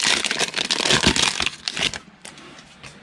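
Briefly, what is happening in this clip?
A foil pack of Panini Prizm football cards being torn open and its wrapper crinkled.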